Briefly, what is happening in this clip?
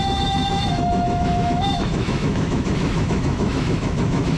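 Steam locomotive running along a rack railway: a steady rumble and clatter with an even rhythmic beat.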